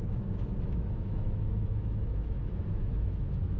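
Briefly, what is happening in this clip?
Car driving on a gravel road, heard from inside the cabin: a steady low rumble of engine and tyres on gravel, with occasional clicks and knocks.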